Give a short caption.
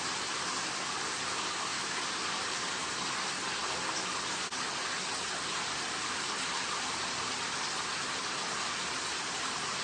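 Steady rush of a running shower, the water hissing at an even level throughout.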